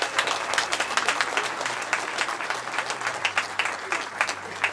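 Crowd applauding, many hands clapping, dying down toward the end.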